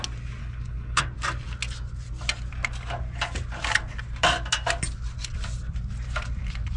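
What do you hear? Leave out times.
Stainless steel band clamp and shield of a no-hub drain coupling clicking and clinking as it is handled and fitted onto a cast-iron drain pipe, with scattered sharp clicks, over a steady low hum.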